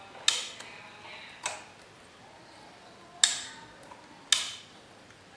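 Four sharp clicks and taps at irregular intervals, roughly a second apart, from a small metal tool and wires being handled against a circuit board.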